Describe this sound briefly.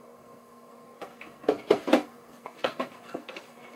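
A quick run of sharp clicks and knocks from handling glass perfume bottles and their cardboard presentation box with its moulded insert.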